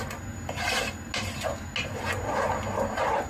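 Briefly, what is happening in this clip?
Wooden spatula stirring and scraping masala gravy around the bottom of a cooking pot, a steady rasping rub with a few sharp clicks scattered through it.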